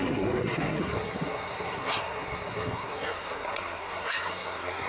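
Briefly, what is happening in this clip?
Young Cavapoo puppy yipping now and then in short, scattered calls.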